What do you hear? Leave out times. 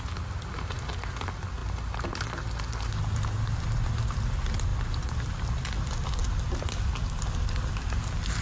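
Slices of SPAM Lite luncheon meat sizzling and crackling in hot oil in a nonstick frying pan while a spatula turns them.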